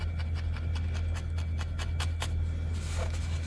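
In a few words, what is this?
felting needle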